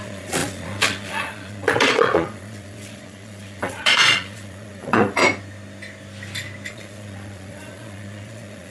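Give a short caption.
Kitchen clatter: eggs cracked on a bowl, with dishes and utensils knocking and clinking in short bursts.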